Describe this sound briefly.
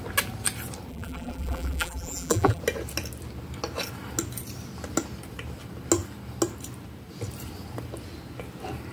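A person eating spaghetti: chewing, with irregular wet mouth clicks and a metal fork tapping and scraping on a plate.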